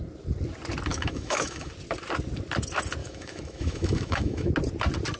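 About ten irregular light clinks and knocks over a steady low rumble of wind and water, as gear is handled in a small fishing boat.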